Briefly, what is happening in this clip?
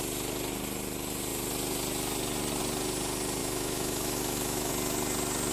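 Woodland Mills HM126 portable band sawmill running steadily under load, its gas engine driving the band blade through a pine log.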